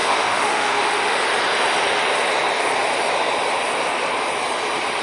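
Airbus A319-111 with CFM56 turbofan engines on final approach, heard from a distance as a steady rushing jet noise with no distinct whine, easing off slightly.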